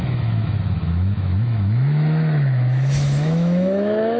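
A car engine revving, its note low and wavering at first, then climbing steadily from about three seconds in as it accelerates. A brief hissing whoosh comes just before the climb.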